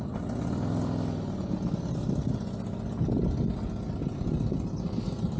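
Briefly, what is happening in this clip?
A vehicle engine runs with a steady low rumble.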